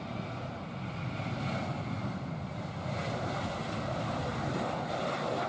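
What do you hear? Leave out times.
Qantas Boeing 737-800's twin jet engines at takeoff power, a rumbling roar that grows steadily louder as the jet rolls, lifts off and climbs out.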